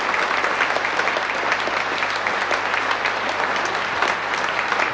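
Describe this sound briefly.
Audience applause.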